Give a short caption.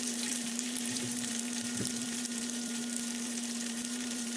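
Skinless longganisa sausages frying in hot oil in a non-stick pan: a steady sizzling hiss with small crackles, over a steady low hum.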